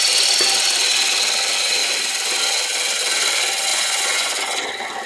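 Turning tool cutting into a spinning sycamore blank on a wood lathe: a steady hissing scrape of steel on wood that fades and stops near the end.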